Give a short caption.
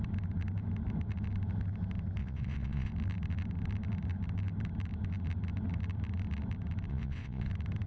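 Wind buffeting the microphone of a camera on a road bike descending at 45–65 km/h: a loud, steady rush, with tyre rumble on the asphalt and frequent small knocks.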